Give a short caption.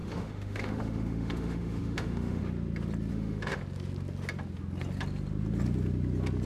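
Jeep Wrangler engine running at crawling speed over loose rock, with stones crunching and clicking under the tyres.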